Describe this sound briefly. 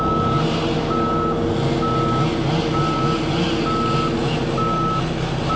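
A vehicle's reversing alarm beeping evenly and without a break, over a running engine.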